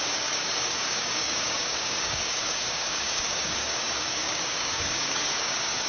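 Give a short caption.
Heavy thunderstorm downpour: rain falling steadily on tiled roofs and a flooded paved yard, a continuous even hiss.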